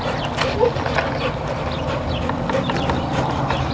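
A dog trotting on sandy dirt while carrying a rubber toy ball: scattered light ticks and scuffs of paws, with a brief faint growl about a second in.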